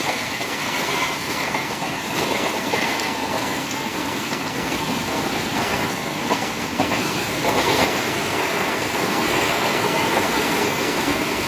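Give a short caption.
Mumbai local electric train running along the track, a steady rumble with wheels clacking over rail joints and points at irregular intervals.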